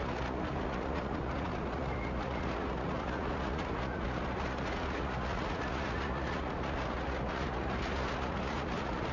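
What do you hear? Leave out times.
Loud, steady wind rushing over the microphone of a camera moving along at riding speed, with a vehicle's motor running underneath.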